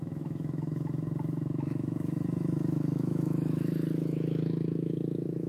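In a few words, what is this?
motorcycle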